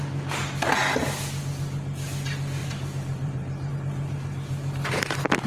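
A steady low mechanical hum, like a small appliance motor running, with a few light knocks from handling about a second in and a cluster of clatter near the end.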